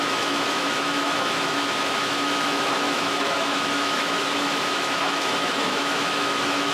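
Steady machine hum with a constant high whine and a lower steady tone, unchanging in level.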